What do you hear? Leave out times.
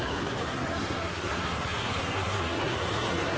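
Street traffic.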